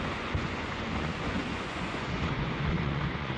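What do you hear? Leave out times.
Rain falling and muddy runoff water flowing.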